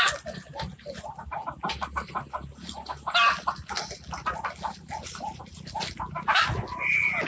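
Dry leaf thatch rustling and crackling faintly as it is handled on a roof. A few short clucking calls from chickens come through about half a second in, midway and near the end.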